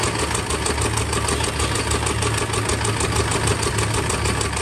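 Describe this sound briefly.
Sugarcane juice crushing machine running steadily, its motor giving a fast, even mechanical beat while cane is fed through the rollers.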